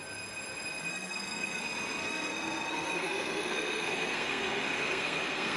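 Alstom AS-02 metro train pulling out of the station and accelerating past, getting louder, with the whine of its traction motors rising in pitch over steady high-pitched running tones.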